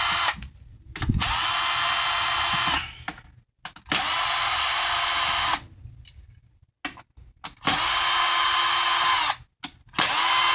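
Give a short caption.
Cordless drill/driver backing out the bolts of a water softener control valve head, one bolt after another.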